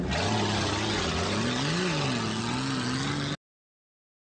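Jeep Cherokee off-road racer's engine running at a steady pitch, revving up briefly about two seconds in and falling back, over a steady hiss. The sound cuts off abruptly about three and a half seconds in.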